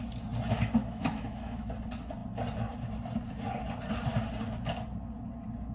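Handling noise: rustling with scattered light knocks and clicks, easing off about four and a half seconds in.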